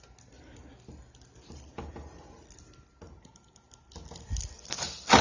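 Door being shoved open: faint clicks, then a low thump near the end followed by a short, loud scraping rush as the door swings.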